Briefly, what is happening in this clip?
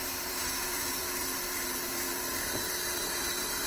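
Small cordless drill running steadily at high speed with a 1/16-inch bit, drilling a pilot hole into plastic.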